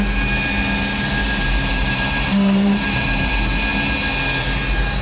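Carvera Air desktop CNC mill cutting aluminium: a steady high spindle whine over cutting noise. A short low hum comes in three times, about every two and a half seconds.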